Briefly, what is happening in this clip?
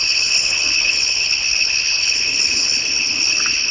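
Night insect chorus: crickets trilling steadily.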